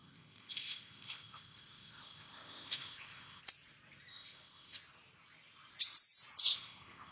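Baby macaque giving a series of short, shrill distress squeals, the longest and loudest about five and a half seconds in.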